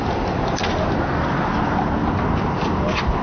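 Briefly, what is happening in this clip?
Steady low rumble of road traffic on the bridge.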